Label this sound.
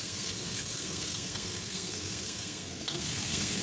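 wok stir-fry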